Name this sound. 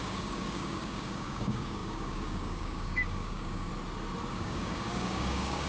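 car engine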